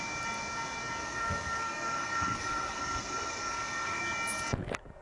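Steady hiss and hum with a few held tones from a stopped Union Pacific intermodal stack train. About four and a half seconds in come two sharp clicks, and the hiss stops abruptly.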